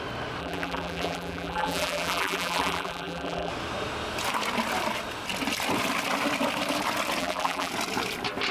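Soup ladled with a steel ladle and poured from one metal pot into another: liquid splashing and gushing in two long pours, with a few clinks of metal on metal.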